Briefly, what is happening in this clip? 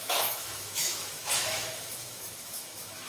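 Stainless steel plates and kitchen utensils clinking and clanking: several sharp metallic knocks spaced apart.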